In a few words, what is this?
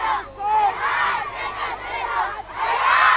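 crowd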